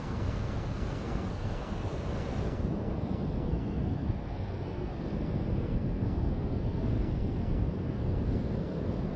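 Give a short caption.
Turbulent white water rushing out of a hydro canal spillway, a steady loud wash of noise, with wind buffeting the microphone.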